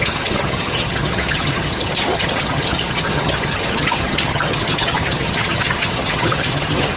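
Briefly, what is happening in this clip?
Rain falling on a garden pond and its rocks.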